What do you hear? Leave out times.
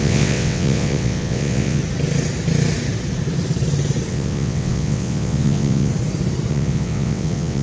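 Steady background hum of road traffic.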